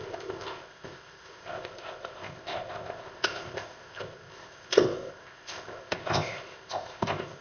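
Thin plywood side panels of a stitch-and-glue sea kayak being handled and flexed together, giving scattered light knocks, clicks and rubbing, with one louder knock about four and a half seconds in.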